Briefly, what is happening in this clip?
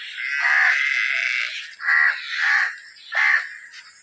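Crows cawing.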